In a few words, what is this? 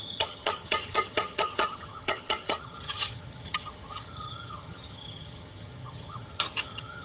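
trowel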